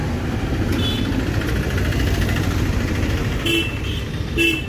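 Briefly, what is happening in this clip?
Street traffic running steadily.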